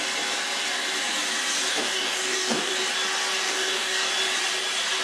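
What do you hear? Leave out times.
Handheld vacuum cleaner running steadily as it cleans out a home coffee roaster.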